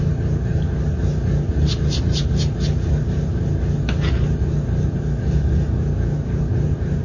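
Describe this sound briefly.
Coloured pencil scratching on paper in short strokes.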